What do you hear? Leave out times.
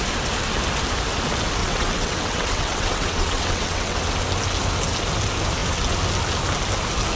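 Steady rain pattering on an umbrella overhead and the wet street.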